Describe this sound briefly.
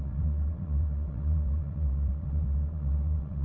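Steady low drone of a high-speed passenger ferry's engines running at cruising speed, heard from inside the cabin, with a faint steady whine above the rumble.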